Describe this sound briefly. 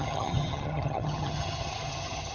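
A diver's scuba regulator breathing, heard underwater.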